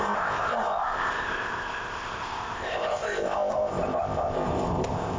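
Truck engine idling with a steady low drone and road traffic, under muffled men's voices talking at the cab window. The drone stops abruptly at the end.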